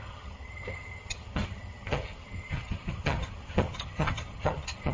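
Person sipping and gulping hot vegetable broth straight from a bowl held to the lips: a run of about nine short slurps and swallows, roughly two a second, starting about one and a half seconds in.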